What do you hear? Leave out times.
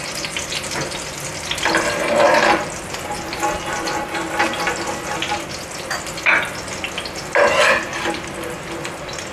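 Breaded potato slices sizzling quietly in shallow oil in a steel pan. A slotted metal spoon scrapes and clinks against the pan now and then as slices are lifted out.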